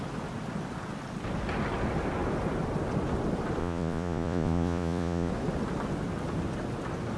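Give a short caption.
Thunderstorm: heavy rain falling steadily with thunder rumbling.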